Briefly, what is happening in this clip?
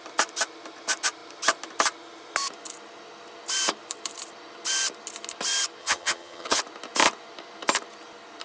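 Irregular sharp metallic clicks and clinks from a hand driver and hardware as a metal pipe flange is fastened to a plywood table top, a few strikes ringing briefly.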